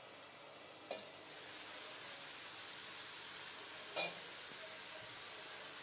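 Grated carrot, ghee and milk sizzling in a frying pan as the milk cooks down for carrot halwa, with a few clicks of the stirring spoon against the pan. The steady sizzle gets louder about a second in.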